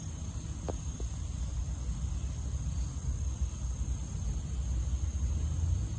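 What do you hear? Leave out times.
Summer pond-side ambience.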